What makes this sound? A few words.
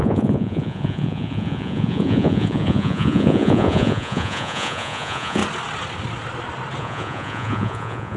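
truck engine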